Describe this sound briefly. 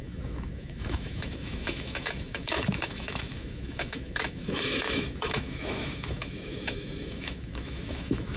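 Irregular small clicks, taps and rustles of hands handling the plastic chassis, wiring and parts of an RC rally car, with some cloth rustling.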